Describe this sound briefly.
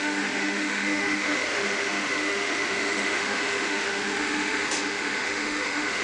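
Electric stand mixer running steadily at one speed, its dough hook turning through flour and olive oil.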